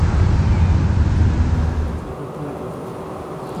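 Steady low rumble in the soundtrack of a TV drama excerpt, cutting off a little over two seconds in and leaving quiet room tone.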